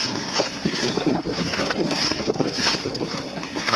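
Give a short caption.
Water rushing and splashing against the hull of a small sailboat under sail, with wind buffeting the microphone. The noise is steady, broken by frequent short slaps.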